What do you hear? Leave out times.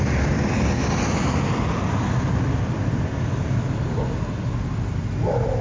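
Outdoor background: a steady low rumble like distant road traffic.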